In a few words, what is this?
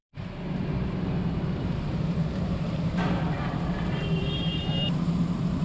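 traffic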